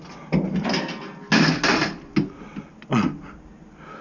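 Junk and debris knocking and clattering as it is pulled and shifted inside a steel roll-off dumpster: a few sharp bangs, the loudest cluster about one and a half seconds in.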